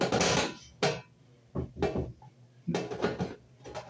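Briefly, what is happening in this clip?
Hand screwdriver turning a screw into the sheet-metal back of an electric range.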